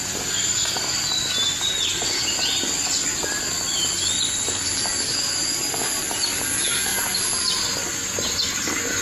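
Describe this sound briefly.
Birds chirping and calling on and off over the steady high drone of insects, with a low background hum.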